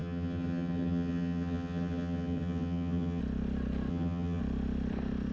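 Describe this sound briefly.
ATV engine running at a steady pace while being ridden.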